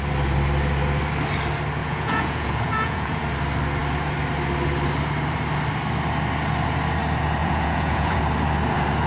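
Crawler-tracked rice combine harvester running in the field, its engine a steady low drone.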